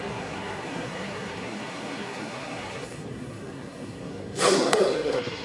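A steady hiss, then, a little under five seconds in, a loud breath lasting under a second from a nesting leatherback sea turtle.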